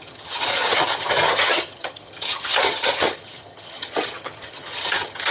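A cardboard shipping box being opened: a rasping tear of packing tape lasting about a second and a half near the start, then scattered scrapes and knocks of the cardboard flaps being pulled open.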